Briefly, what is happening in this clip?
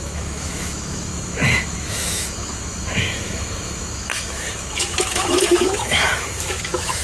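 Scattered clicks and scrapes of raw oysters and shells being handled.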